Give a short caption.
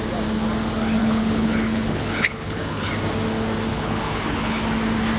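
Downtown street ambience: traffic noise under a steady low machine hum.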